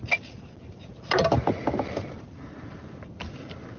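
Small handling noises on a craft desk: a faint click, then a light knock with a short rattle about a second in as the plastic stamp-scrubber box is set down, and a tiny tick near the end.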